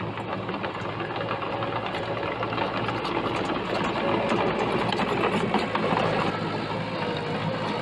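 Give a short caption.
Diesel engine of heavy earth-moving machinery running steadily and growing gradually louder, with a wavering mid-pitched whine over its low drone.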